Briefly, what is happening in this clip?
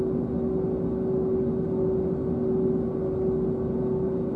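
Cabin noise inside an Airbus A321neo taxiing, its Pratt & Whitney PW1100G geared turbofans at idle.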